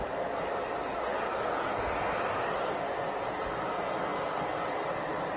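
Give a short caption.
Handheld hair dryer running steadily, a loud rush of air with a faint high whine, swelling slightly now and then as it is moved over a wet dog's fur.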